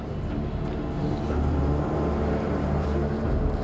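Steady low rumble of ship's machinery on a vessel's work deck, with a constant hum of several tones above it.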